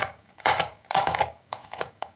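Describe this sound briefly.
A blade cutting out the wall of a small plastic box.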